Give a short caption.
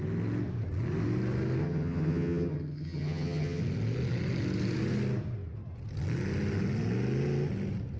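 Several demolition derby car engines revving hard, over and over, their pitches rising and falling against one another.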